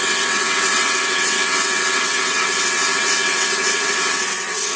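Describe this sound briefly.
Pégas 21-inch scroll saw running at a steady speed, its reciprocating blade cutting through wood as an inlay circle is followed around; an even, unbroken machine hum with a hiss over it.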